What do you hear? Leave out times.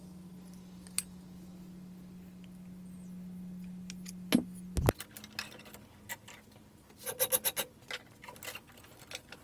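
Scattered clinks and knocks of a steel tomahawk head and small tools being wiped, picked up and set down on a wooden workbench.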